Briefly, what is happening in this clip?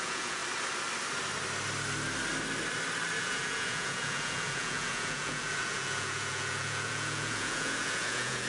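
ECU-tuned 2020 Porsche Panamera GTS's twin-turbo V8 running under load on a chassis dyno.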